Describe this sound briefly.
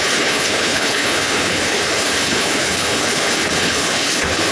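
Food frying in a kadai.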